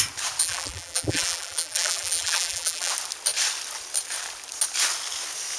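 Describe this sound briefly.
A small hand pick striking a packed dirt bank again and again, knocking loose earth down; the strikes come irregularly.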